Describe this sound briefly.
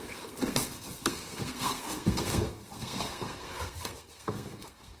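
A long cardboard guitar box being handled and opened: cardboard scraping and rustling with scattered knocks and taps.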